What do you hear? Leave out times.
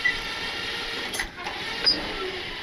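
Harbor Freight electric winch running under load, its motor and gears giving a steady, pulsing whine as it pulls a heavy truck with flat tires, with a couple of short clicks.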